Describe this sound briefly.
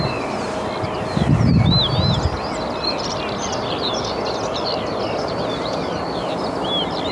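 Small birds chirping and singing.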